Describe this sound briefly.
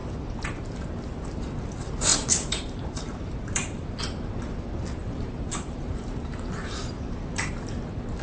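Close-miked eating of king crab legs: crab shell cracking and snapping as the meat is picked out, with wet mouth sounds and chewing. It comes as scattered sharp clicks.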